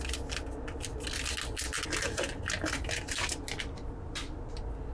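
Wrapper of a hockey card pack torn open and crinkled in the hands: a quick run of sharp crackles that stops about four and a half seconds in.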